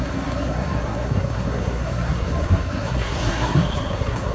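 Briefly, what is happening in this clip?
City street traffic heard while riding along: a steady engine and road rumble with cars and motorbikes passing.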